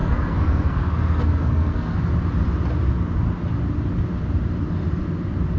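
Car engine running steadily at idle, a low, even hum with no revving.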